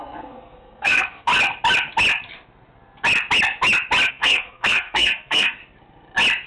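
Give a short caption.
Small dog, a miniature pinscher, barking sharply and very loudly: about two dozen quick barks in four bursts.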